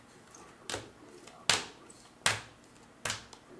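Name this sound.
trading cards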